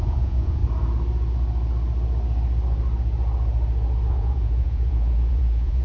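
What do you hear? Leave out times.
Aircraft passing overhead: a steady low rumble.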